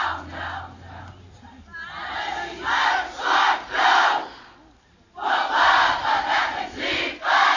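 A massed stand of schoolchildren shouting a school war cry (kreet) together in loud chanted phrases, with a short lull about four and a half seconds in before the next phrase.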